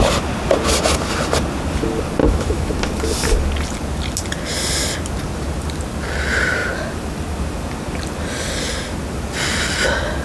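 A person sniffing and blowing out breaths through pursed lips, several times, after eating spicy Samyang fire noodles. A few sharp clicks and knocks come in the first two seconds as a milk carton is handled.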